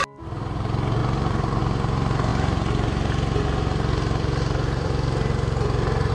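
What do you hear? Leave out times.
A small wooden river boat's engine running steadily.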